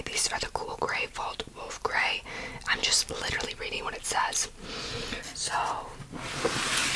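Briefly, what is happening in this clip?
Close, soft whispering into a microphone, ASMR-style, with short pauses between phrases.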